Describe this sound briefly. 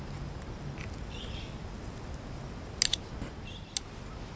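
Charcoal shichirin grill with vegetables on its wire net: faint crackles and ticks over a low hiss.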